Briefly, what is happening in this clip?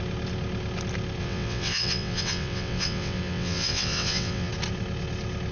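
Kubota excavator's diesel engine idling steadily.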